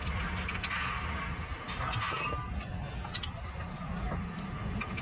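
Metal tools and parts being handled during suspension work: two sharp metallic knocks about one and two seconds in, then a few lighter clicks, over a steady low hum.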